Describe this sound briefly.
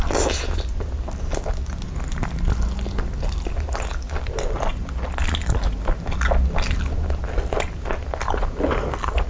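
Close-miked chewing and biting of chicken and biryani rice: a dense, irregular run of small mouth clicks and bites throughout.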